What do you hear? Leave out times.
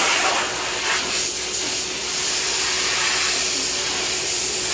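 A motor-driven air machine running steadily: an even whooshing noise with a constant hum under it.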